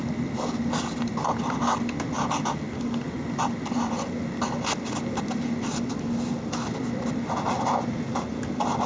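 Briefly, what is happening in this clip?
Marker pen scratching on a paper sticky note as figures are written, in short strokes with pauses, over a faint steady low hum.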